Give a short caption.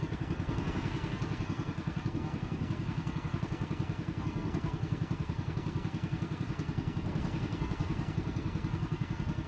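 Inboard engine of a motorized outrigger boat running steadily at constant speed, a fast even chugging.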